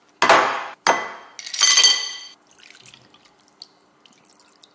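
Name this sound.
knife chopping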